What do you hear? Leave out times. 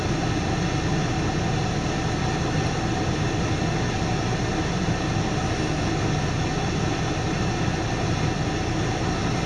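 Claas Lexion combine harvester running steadily under load while harvesting rapeseed: a low engine drone with several steady tones from the threshing machinery on top.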